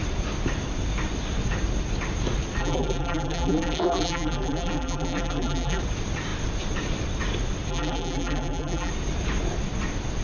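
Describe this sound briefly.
Steel tweezers working on a Seiko 5 automatic watch movement: faint rapid ticking and small metal clicks throughout.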